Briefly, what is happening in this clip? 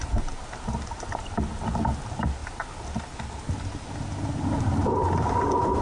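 Underwater ambience recorded by a speargun-mounted camera: a faint low rumble of water with scattered sharp clicks and crackles.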